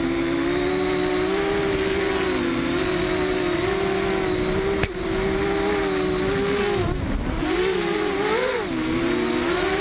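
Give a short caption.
FPV racing quadcopter's brushless motors and propellers whining, heard from the onboard camera. The pitch rises and falls with the throttle as it swoops and turns.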